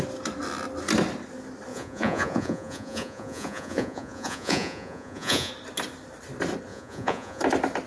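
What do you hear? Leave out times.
Irregular clicks, taps and knocks as a VW Caddy's plastic tail light unit is pried at with a screwdriver and worked loose from the van's body by hand, with a faint steady hum underneath.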